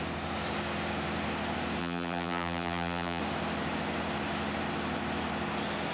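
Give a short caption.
Truck engine running steadily at constant speed, under an even hiss of noise.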